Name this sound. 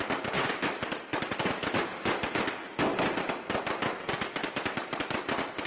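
firecrackers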